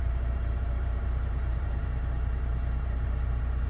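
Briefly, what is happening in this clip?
DAF DB250 double-decker bus engine running steadily, with a whine in its sound.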